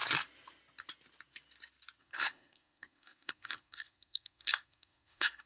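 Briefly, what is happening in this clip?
Stampin' Dimensionals foam adhesive dots being peeled by hand from their leftover backing sheet: an irregular scatter of small crackles and ticks of paper and plastic.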